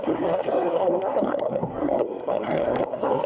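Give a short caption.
Muffled underwater water noise picked up by a submerged camera's microphone: a continuous, uneven rushing and gurgling of water moving around the camera.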